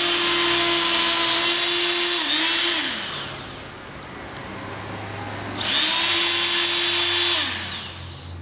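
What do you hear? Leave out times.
Black+Decker 200 W electric sheet sander switched on and run unloaded in the hand.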